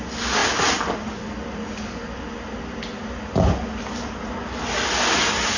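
Cardboard packaging and a plastic-wrapped decal sheet rustling and crinkling as a dirt-bike graphics kit is unpacked, with a single sharp thump about three seconds in.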